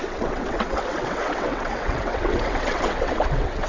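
Small waves lapping and sloshing against the rocks of a lake shoreline, a steady watery noise, with a brief click near the end.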